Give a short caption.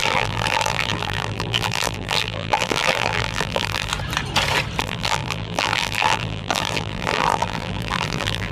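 Blue crab salad being tossed by hand in a stainless steel bowl.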